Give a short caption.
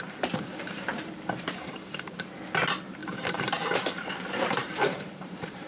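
Handling noise as a camera is moved and repositioned: scattered light clicks and knocks, a few sharper than the rest, over a faint steady low hum.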